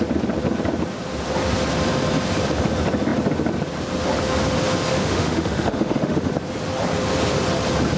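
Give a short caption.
WEIMA WLK6S single-shaft shredder tearing greenhouse plastic film into flakes: a steady dense rushing noise of the rotor cutting and the film rubbing.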